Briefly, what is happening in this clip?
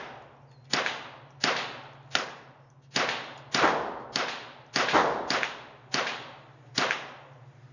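Smith & Wesson M&P 15-22 .22 LR semi-automatic rifle fired in slow, steady semi-auto.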